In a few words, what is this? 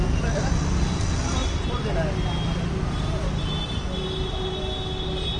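pressure washer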